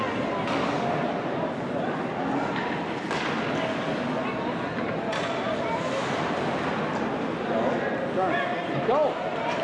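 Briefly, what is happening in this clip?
Indistinct chatter and shouts from spectators at an ice hockey rink, with scattered sharp thuds and bangs of the puck, sticks and players hitting the boards and glass.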